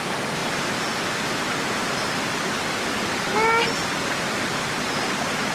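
A single short, slightly rising, mewing animal call about two-thirds of the way through, over steady outdoor background hiss. Faint, very short high peeps sound now and then.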